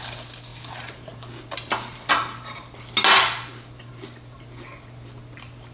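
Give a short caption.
An oversized metal spoon clinking and scraping in a glass bowl of dry cereal, with scattered light clicks.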